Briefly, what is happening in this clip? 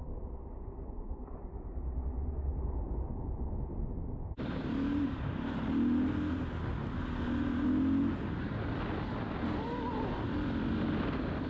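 2001 KTM EXC 400's single-cylinder four-stroke engine running under way, its revs rising and falling.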